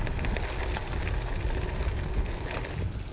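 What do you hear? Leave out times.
Wind buffeting an action camera's microphone as a gravel bike rides a rough, loose gravel and sand trail, a steady low rumble. Through it come many small ticks and crackles of grit and stones under the knobbly tyres.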